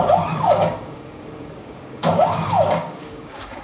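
Stepper motors of a homemade CNC router driving the gantry along its screw in short jogs. Each jog is a whine that rises and then falls in pitch as the motor speeds up and slows down. One comes at the start and another a little past two seconds in.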